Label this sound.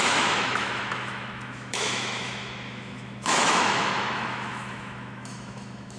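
badminton racket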